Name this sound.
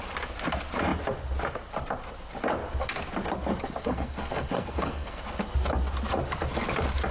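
hand tools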